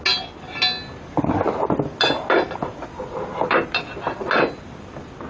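Small metal hardware, washers and screws, clinking as they are handled: two ringing clinks near the start, then a stretch of rustling handling with several sharper clinks, going quiet near the end.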